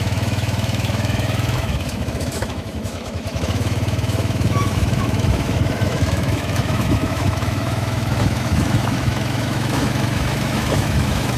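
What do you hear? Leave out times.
Engine of the elephant food wagon running steadily as it drives, a low, even hum.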